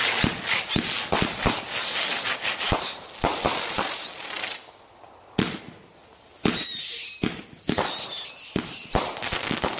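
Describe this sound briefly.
Hydrogen Bomb multi-shot consumer fireworks cake firing.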